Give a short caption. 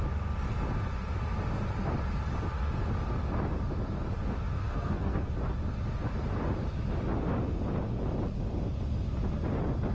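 Wind buffeting the microphone of a handlebar-mounted camera on a moving bicycle: a loud, steady low rumble with road noise.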